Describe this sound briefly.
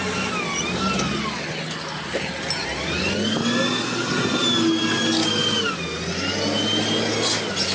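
Heavy diesel earthmoving machine's engine revving up and settling again and again as it works, about six rises in all, with a high whine that rises and falls along with the engine.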